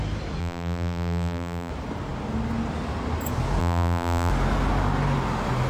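A car driving past on the street, its tyre and engine noise swelling to a peak about three and a half to four and a half seconds in and then easing off, over a steady background of road traffic.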